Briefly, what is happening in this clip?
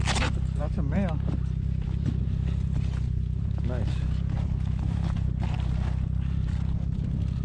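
A snowmobile engine idling steadily throughout. Over it come scraping and rustling as a plastic bag lashed to the tow sled is handled.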